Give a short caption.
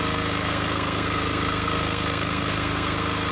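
Varan diesel generator's small single-cylinder air-cooled diesel engine running at a steady speed, its exhaust piped into an old steel fuel tank.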